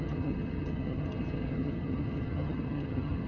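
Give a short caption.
Airbus A321's jet engines spooling up to takeoff thrust for the takeoff roll, heard from the cabin over the wing.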